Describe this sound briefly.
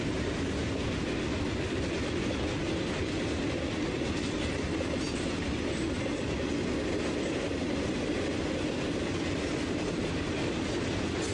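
Freight train cars rolling past: a steady loud rumble of steel wheels on the rails, with scattered sharp clicks as the wheels cross rail joints.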